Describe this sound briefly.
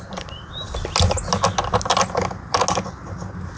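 Irregular clicking and scraping of a high-pressure hose's plastic coupling being screwed by hand onto the threaded outlet of a Sun Joe SPX3000 electric pressure washer.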